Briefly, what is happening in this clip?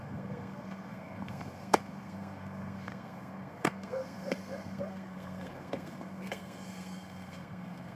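A baseball smacking into a leather glove during a game of catch.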